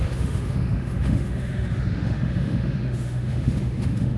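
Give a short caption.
A vehicle engine running steadily with a low hum.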